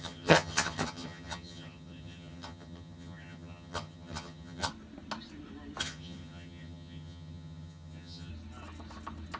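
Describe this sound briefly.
Scattered clicks and knocks of a plastic washer fluid reservoir and a marker being handled against the truck's inner fender.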